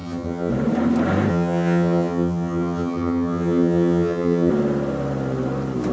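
2013 Vauxhall Zafira's engine revved while stationary, heard from inside the cabin. The pitch climbs from idle and falls back twice, peaking around 2,500 rpm.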